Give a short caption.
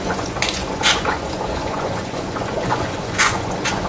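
A steel spoon scraping and tapping against a stainless steel mesh strainer while pressing wet tamarind pulp through it, in many irregular clicks and scrapes.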